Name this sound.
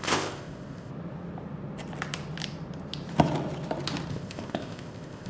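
plastic bag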